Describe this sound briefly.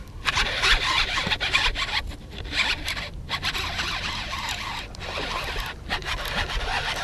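Baitcasting fishing reel being cranked.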